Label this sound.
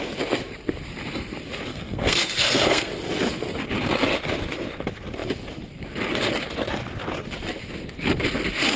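snowboard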